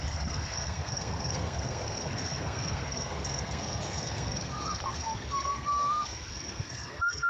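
An insect, likely a cricket, chirping steadily at about two high chirps a second, over a low rumble. In the last few seconds a few short whistled notes rise and fall.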